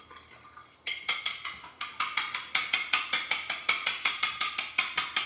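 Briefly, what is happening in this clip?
A fork beating eggs in a glass bowl.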